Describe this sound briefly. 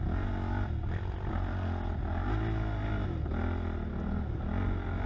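Off-road racing engine heard on board, revving up and down continuously under hard riding, over a heavy low rumble.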